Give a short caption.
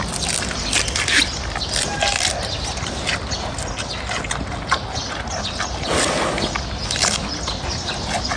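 Giant panda chewing and crunching bamboo shoots.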